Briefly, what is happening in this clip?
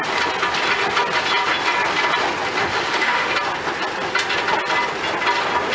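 Rock crushing plant running: a cone crusher and belt conveyors make a steady machinery din with a dense crackle of crushed stone.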